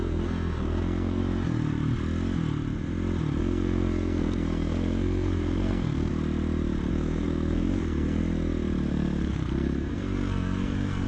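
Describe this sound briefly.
Dirt bike engine running under way, its pitch rising and falling again and again as the throttle opens and closes.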